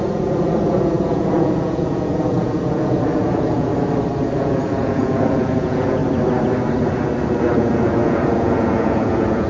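1976 Cessna 150M's four-cylinder Continental O-200 engine and propeller running at low taxi power as the plane taxis, a steady drone.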